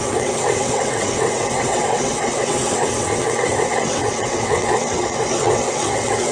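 KitchenAid stand mixer running steadily at medium speed, its paddle beating a wet, heavy brioche dough as cold butter is worked in. A single sharp knock comes near the end.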